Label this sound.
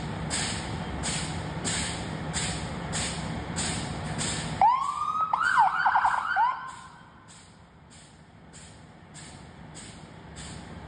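fire engine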